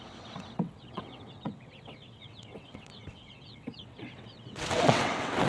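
Baby chicks and ducklings peeping: a steady stream of short, high cheeps. Near the end there is about a second of loud rustling close to the microphone.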